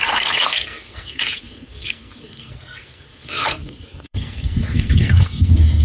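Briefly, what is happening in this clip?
Hands swishing and squeezing pieces of tripe in a metal basin of water, with splashes, and water dripping back into the basin as pieces are lifted out.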